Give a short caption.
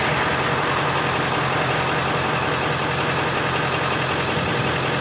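Unimog 406 diesel engine idling steadily. A few sharp clicks sound over it.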